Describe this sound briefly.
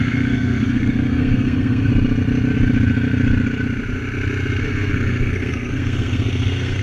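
Dirt bike engine running steadily.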